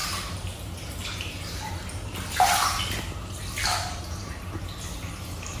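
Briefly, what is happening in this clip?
Hot-spring bath water: scattered drips and small splashes as feet move in the tub, over a steady low hum.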